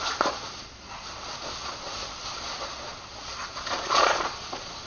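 Bubble wrap rustling and crinkling as a wrapped item is unwrapped by hand, in a few short bursts, the loudest about three and a half seconds in.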